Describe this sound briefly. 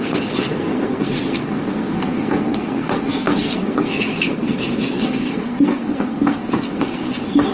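Marker pen writing on a whiteboard, faint, with short strokes and scattered small taps as words are written out.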